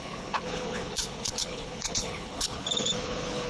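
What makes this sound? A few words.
angle grinder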